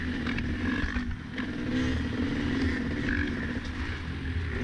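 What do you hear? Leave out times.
Dirt bike engine revving up and falling back again and again as the rider accelerates and shifts around the motocross track, with heavy wind rumble on the helmet-mounted camera.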